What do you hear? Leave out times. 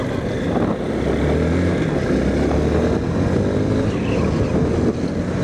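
Honda CRF230L's air-cooled single-cylinder four-stroke engine pulling the bike along and accelerating, heard from inside the rider's helmet.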